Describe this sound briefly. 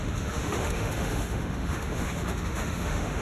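Small waves lapping on the stones of a lakeshore, with wind buffeting the microphone as a steady low rumble.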